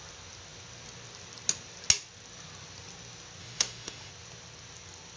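Metal ladle knocking against the side of an aluminium pan of simmering fish soup while stirring: four sharp clinks, the loudest a little over one and a half seconds in, over a steady faint background.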